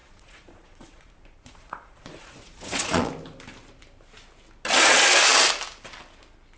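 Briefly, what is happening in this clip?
Steel shovel blade scraping hard across concrete as it is pushed under loose dirt.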